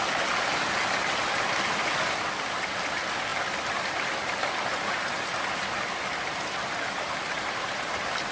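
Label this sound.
rain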